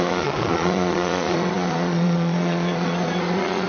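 Rally car engine heard from inside the cabin, running hard at high revs. The pitch dips briefly just under a second in at a gearshift, then holds and climbs slowly as the car pulls.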